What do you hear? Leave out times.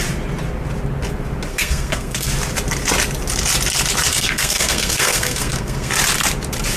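Foil trading-card pack wrapper (Panini Prizm retail pack) torn open and crinkled by hand, in irregular crackling bursts.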